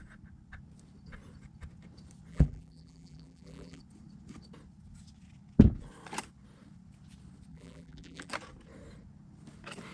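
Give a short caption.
Parts of a small electric motor being handled during reassembly, with the rotor going into the stator housing and the motor set down on the workbench. Scattered light rattles and clicks, with a few sharp metal knocks.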